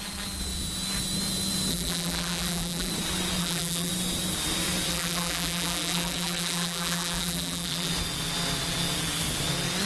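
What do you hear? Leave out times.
DJI F450-clone quadcopter's motors and propellers running steadily in flight, heard up close from the camera mounted on the drone, with a thin high motor whine over the hum and wind rumble on the microphone. The hum sags slowly.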